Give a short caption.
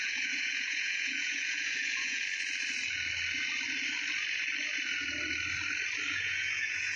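A steady loud hiss over the faint low rumble of a mini excavator's diesel engine.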